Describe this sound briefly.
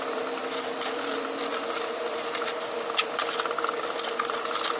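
Clear plastic packaging crinkling and rustling as parts are unwrapped by hand, with scattered light clicks and taps.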